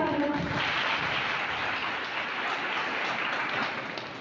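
Audience applauding: dense, even clapping that starts about a second in, as a woman's voice on a microphone ends, and slowly thins toward the end.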